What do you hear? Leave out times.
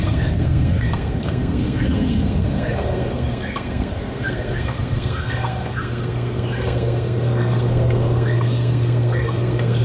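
Birds chirping and calling over a steady high-pitched tone.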